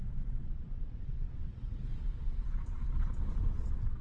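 Steady low rumble of a car on the move.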